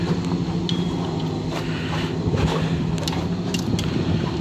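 Lake water sloshing and splashing under a wooden pier, over a steady low motor hum, with a few faint clicks.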